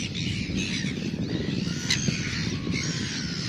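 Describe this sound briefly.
A colony of gulls calling: many overlapping squawks and cries, over a steady low rumble.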